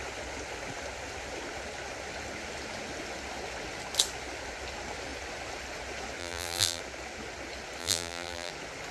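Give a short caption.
Steady rushing outdoor background noise.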